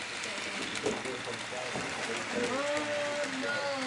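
HO scale Rivarossi Dreyfuss Hudson 4-6-4 model locomotive and its passenger cars running past on the layout track, a steady rolling clatter of small wheels, under the murmur of people talking in the room; a voice comes in over it for the last second or so.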